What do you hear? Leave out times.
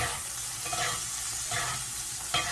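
A ribeye steak frying with garlic and thyme in hot butter in a cast iron skillet: a steady sizzle with frequent clicks of utensils against the pan.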